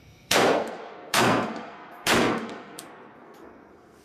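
Three rifle shots from a 7.5-inch-barrelled AR-15 in 5.56 mm fitted with a Rainier Arms mini single-baffle compensator, a bit under a second apart. Each shot rings out in a long echo that fades over about a second.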